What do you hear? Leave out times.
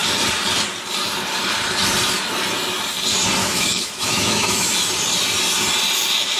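Oxy-fuel cutting torch running with a steady, loud hiss as it cuts a stuck bearing out of a John Deere 568 round baler's drive roller, with a few brief dips.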